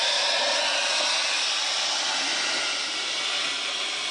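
Plasma cutter cutting through a steel roll-cage tube at its floor mount: a steady, loud hiss of the air-driven arc, holding level throughout.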